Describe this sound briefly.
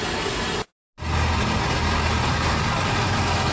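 Steady street background with a vehicle engine running.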